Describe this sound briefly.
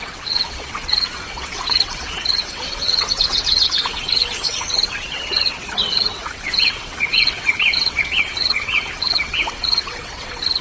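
Wild birds singing.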